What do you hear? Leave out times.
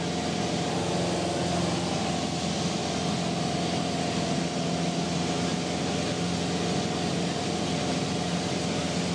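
Piper Warrior's four-cylinder Lycoming engine and propeller droning steadily in flight, heard from inside the cockpit.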